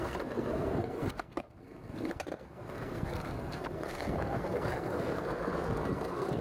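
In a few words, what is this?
skateboard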